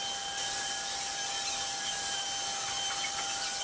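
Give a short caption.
Router spindle of a CNC Shark machine running at full speed while its bit mills out an oval pocket in a wooden panel: a steady high-pitched whine with a slightly wavering higher tone over the hiss of the cut.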